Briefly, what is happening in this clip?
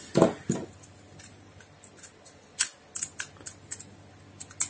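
Hard plastic clicks and snaps from a vintage Transformers Optimus Prime toy's missile launcher being handled and loaded with its missile.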